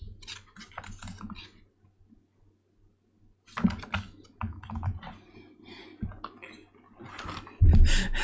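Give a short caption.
Paperback book being handled and leafed through: light taps, clicks and paper rustles.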